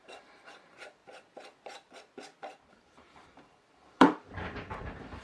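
Hands working a metal tin of Smith's Leather Balm: a quick run of short scraping strokes, about four a second, for nearly three seconds. A little past three and a half seconds in comes one loud knock, followed by rougher rubbing and handling noise as the balm is worked onto veg-tan leather.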